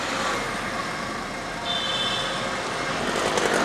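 Steady outdoor street noise of road traffic, swelling near the end as a vehicle draws closer, with a brief faint high tone about halfway through.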